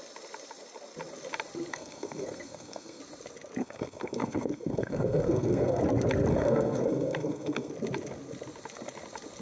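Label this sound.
water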